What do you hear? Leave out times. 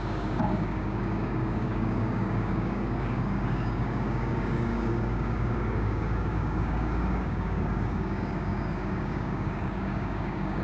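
2000 Case 721C wheel loader's diesel engine running steadily as the loader arms are worked.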